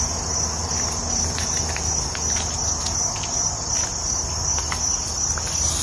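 A steady, high-pitched insect trill, pulsing evenly, over a low background hum. A short rustle near the end as a hand picks up a piece of rye bread.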